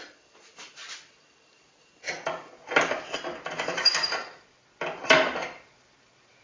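Metal clattering and scraping as a slotted aluminium tube is fitted onto the steel grill bars of a camp-stove grate. A few light clicks come first, then two loud bouts of rattling from about two seconds in, and a small click near the end.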